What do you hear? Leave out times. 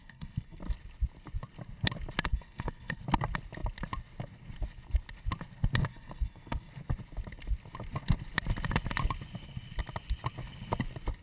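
Mountain bike ridden fast over rough dirt singletrack, picked up by a camera mounted on its handlebars: a constant, irregular rattle and knocking of the bike and camera mount over bumps, over a steady low rumble from the tyres and wind.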